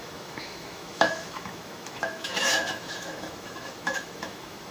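Knife and fork clinking and scraping against the inside of an earthenware roasting pot while cutting and lifting out the roasted rooster: a sharp clink about a second in, a scrape a little later, and another clink near four seconds.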